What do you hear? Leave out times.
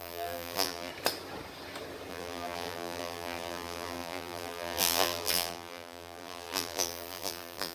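Automated riveting station on a stepper-driven rotary indexing table running through its cycle: a series of sharp mechanical clacks at irregular spacing.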